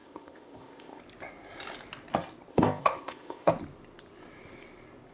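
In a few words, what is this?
drinking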